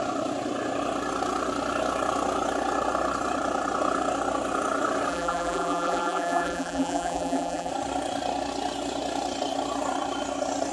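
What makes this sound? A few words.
ship engine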